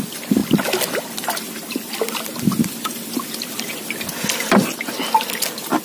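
Small waves lapping and trickling against the hull of a small outrigger canoe, with scattered light knocks and one louder knock about four and a half seconds in.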